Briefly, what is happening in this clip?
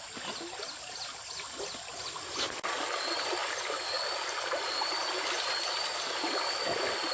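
Stream water running and trickling, with many small splashes and drips.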